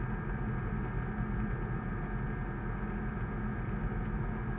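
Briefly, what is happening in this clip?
Sling 2 light aircraft's Rotax flat-four engine and propeller running steadily in flight, heard inside the cockpit. It is an even drone with several steady tones and no change in pitch.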